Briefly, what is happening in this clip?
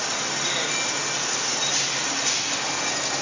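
Metal-cutting bandsaw running steadily, its blade sawing through a steel angle with coolant on the work: a constant machine hum under an even hiss.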